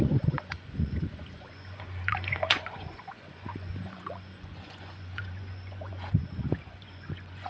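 Scattered footsteps and rustling through debris on a muddy riverbank, with one sharp click near the middle, over a steady low hum.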